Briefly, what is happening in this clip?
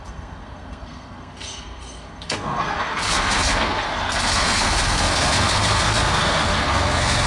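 Thornycroft Antar tank transporter's Rover Meteorite V8 petrol engine.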